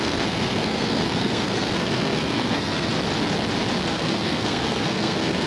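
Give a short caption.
Steady, even hiss with no other sounds in it; no clicks of the spanner or bolts can be heard.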